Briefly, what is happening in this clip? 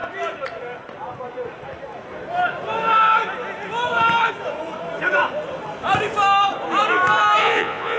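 Live pitch-side sound of an amateur football match: players shouting and calling to each other, with spectators talking, and a few sharp knocks scattered through.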